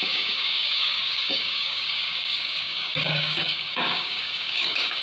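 Sliced onions sizzling in hot ghee in an aluminium pressure cooker, a steady frying hiss. A few sharp knocks come about three and four seconds in.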